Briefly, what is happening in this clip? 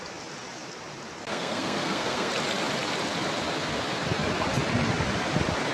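Fast, muddy river in flood rushing over rocks.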